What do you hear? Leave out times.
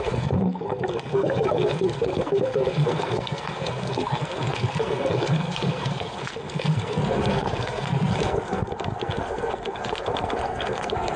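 Muffled underwater water noise with a steady hum, heard through an underwater camera's microphone.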